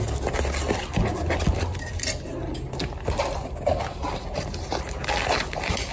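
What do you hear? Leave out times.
Bubble wrap and cardboard packaging being handled, cut with scissors and torn open by hand: irregular crinkling, rustling and tearing, with scattered sharp crackles.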